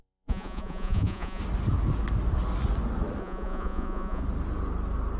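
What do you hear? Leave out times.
Outdoor ambience picked up by a phone microphone.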